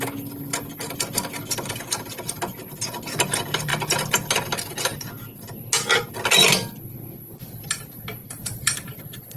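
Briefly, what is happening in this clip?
Hand ratchet clicking in quick runs, with sharp clinks of metal tools, as exhaust manifold and downpipe bolts are worked loose.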